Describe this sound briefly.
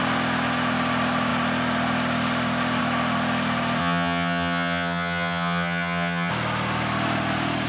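A Jeep Cherokee XJ engine revving hard in a burnout, with a rear tyre spinning on the asphalt.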